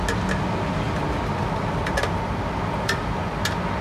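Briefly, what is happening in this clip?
Scattered small plastic clicks and taps from handling a PID temperature controller's wiring socket and its wires, over a steady low hum.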